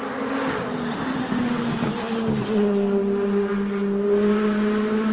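Honda Civic WTCC race car's 1.6-litre turbocharged four-cylinder engine at full throttle as the car passes by. Its note grows louder, drops in pitch about two seconds in as it goes past, then holds a steady pitch as it pulls away.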